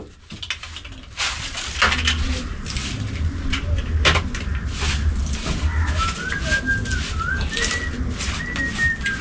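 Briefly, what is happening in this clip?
A bird calling.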